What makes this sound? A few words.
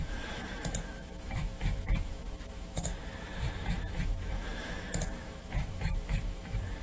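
computer mouse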